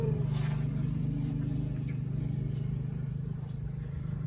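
A steady low mechanical hum with a buzzing edge, with a brief falling whine near the start.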